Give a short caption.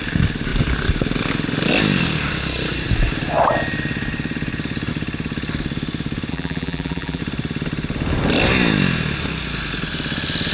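Motorcycle engines running.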